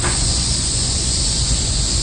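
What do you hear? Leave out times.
Steady high-pitched drone of insects over a low background rumble.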